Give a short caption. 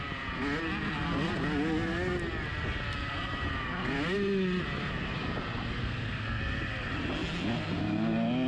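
Two-stroke motocross bike engine ridden hard on a dirt track, its pitch repeatedly rising under throttle and falling back as the rider shifts and closes the throttle for corners. Heard close up from a helmet camera.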